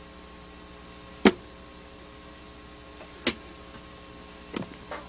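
Steady low hum and hiss with several sharp clicks, the loudest about one and a half seconds in and a few smaller ones later.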